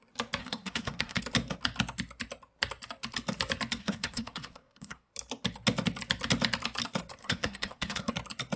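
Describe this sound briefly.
Fast typing on a full-size mechanical keyboard with grey keycaps, a rapid run of key clicks.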